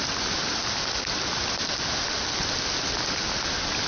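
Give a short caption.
Rain falling on wet rainforest foliage and water, a soft steady hiss with a few scattered sharp taps and drips.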